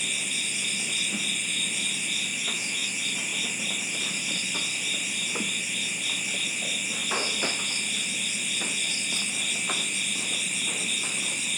Soundscapes > Nature
250728 014430 PH Insects chirping in the night
Insects (mostly crickets) chirping in the night. Pay attention to the change in the frequency of the chirp at #1:18 and #1:30. Quite amazing... Recorded from the window of a house located in the surroundings of Santa Rosa (Baco, Oriental Mindoro, Philippines)during July 2025, with a Zoom H5studio (built-in XY microphones). Fade in/out and high pass filter at 180Hz -48dB/oct applied in Audacity.
ambience, atmosphere, calm, chirp, chirping, chirrup, countryside, crickets, drops, field-recording, insects, nature, night, Philippines, rain, relaxing, Santa-Rosa, soundscape